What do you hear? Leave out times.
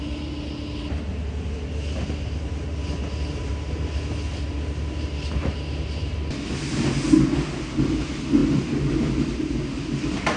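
Truck-mounted pneumatic screed pump running steadily while conveying sand-cement screed through its delivery hose.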